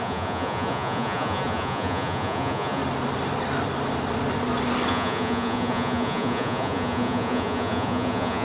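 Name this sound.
bus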